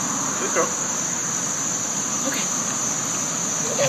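Insect chorus singing steadily at a high pitch.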